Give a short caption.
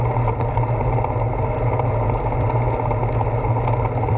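Steady low rumble of wind and road vibration picked up by a handlebar-mounted GoPro Hero 4 as a bicycle rolls along wet pavement.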